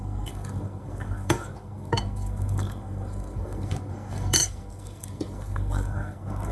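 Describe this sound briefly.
Close-up mukbang eating sounds: chewing, with spoon and fork clinking and scraping on a ceramic plate and bowl.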